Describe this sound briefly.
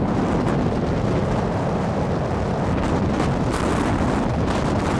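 Wind buffeting the microphone: a steady low rumbling noise with no pitched engine note.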